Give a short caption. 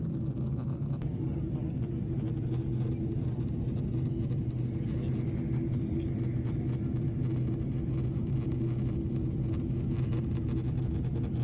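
Steady cabin drone of a Boeing 777-300ER in flight: airflow and GE90 engine noise, an even rushing with a low hum.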